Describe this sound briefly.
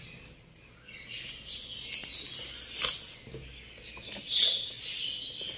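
Plastic basket-weaving wire rubbing and squeaking faintly as it is pulled and twisted through the woven plastic basket.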